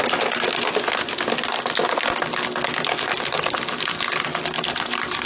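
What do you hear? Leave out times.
A homemade plastic shredder running with a steady hum from its drive while its rotating cutter discs grab and tear a white plastic jug, giving dense cracking and crunching of plastic.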